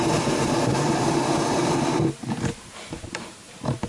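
Rough plastic scraping and rattling as the opened printer's parts are handled. It lasts about two seconds and stops abruptly, then a few light clicks follow.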